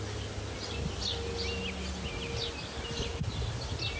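Small birds chirping over a faint, steady distant tone from an outdoor warning siren. A single thump about three seconds in.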